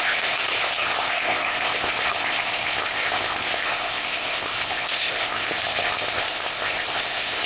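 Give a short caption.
Banana and cassava-flour pancakes deep-frying in hot oil in a metal pot.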